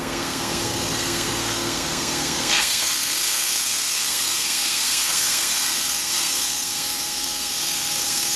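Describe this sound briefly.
Eastwood Versa Cut 60-amp plasma cutter arc hissing steadily as it cuts through a steel truck frame. A steady hum comes first.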